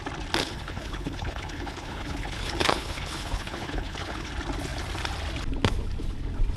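Water pouring and trickling, with a few short knocks or splashes about a half, two and a half and five and a half seconds in.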